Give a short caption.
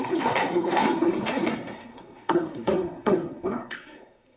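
Rough scraping and rubbing.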